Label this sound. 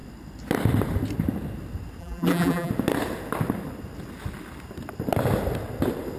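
fireworks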